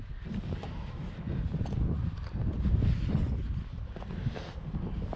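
Wind buffeting a body-worn camera microphone as a low, steady rumble, with a few faint handling and rustling ticks.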